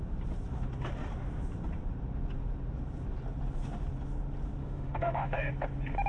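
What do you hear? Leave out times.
Steady low engine drone and rolling noise heard from inside the cab of an off-road SUV being pulled through deep snow on a tow strap.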